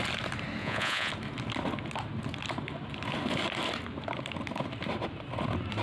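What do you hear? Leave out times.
Plastic candy wrappers crinkling and rustling in short bursts as hands sort through a pile of wrapped candies.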